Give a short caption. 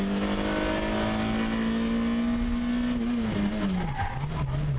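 Fiat Seicento rally car's engine heard from inside the cabin, pulling hard.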